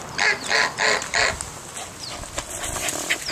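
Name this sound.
goose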